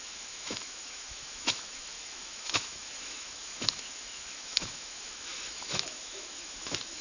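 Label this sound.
martial arts strikes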